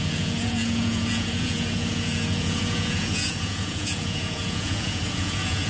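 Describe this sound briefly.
Caterpillar 320C hydraulic excavator's diesel engine running steadily under work.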